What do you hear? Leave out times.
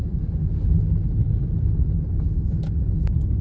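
Inside a Toyota Camry on the move.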